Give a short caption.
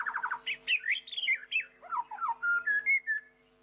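Bornean white-rumped shama singing.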